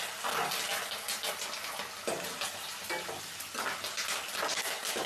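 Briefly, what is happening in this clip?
A tempering of peanuts, dried red chillies, green chillies and freshly added curry leaves sizzling in hot oil in a non-stick kadai. A steel ladle stirs it, scraping and knocking against the pan again and again.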